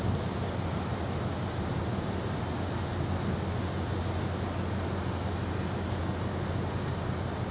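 Steady low engine drone of a boat's engine running under way, with an even wash of wind and water noise over it.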